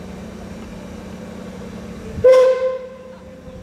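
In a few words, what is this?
steam whistle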